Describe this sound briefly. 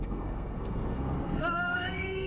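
Car engine running hard under load as the car tries to pull itself out of mud and fails to get free, a steady low rumble.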